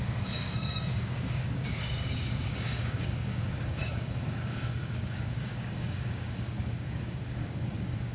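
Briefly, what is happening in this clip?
A diesel freight locomotive passes close by.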